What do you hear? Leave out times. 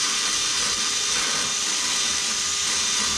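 Small electric drill running at a steady speed with a mounted grinding wheel, grinding paint off a motorcycle frame down to bare metal for an electrical ground.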